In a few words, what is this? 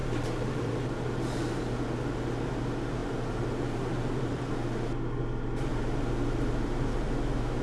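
drone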